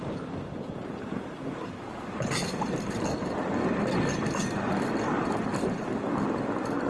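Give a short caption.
A 2004 Ford Explorer pushing snow with a SnowSport HD utility plow: the vehicle running under a noisy rush of blade and snow.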